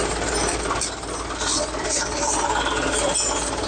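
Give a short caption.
Metal tools and engine parts clinking and knocking during engine assembly, with a cordless power tool running in stretches.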